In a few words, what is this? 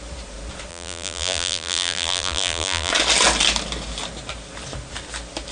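card pack wrapper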